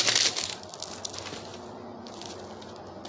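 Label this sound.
footsteps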